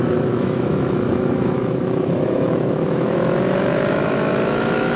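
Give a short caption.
Several Kawasaki Ninja 250R parallel-twin sport bikes riding in a group, their exhausts running steadily. The engine pitch climbs and drops back several times as the riders rev and change gear.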